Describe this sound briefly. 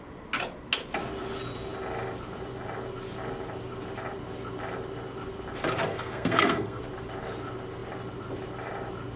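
Steenbeck flatbed film editing table running, with a steady motor hum. Sharp clicks and knocks from its control levers come now and then.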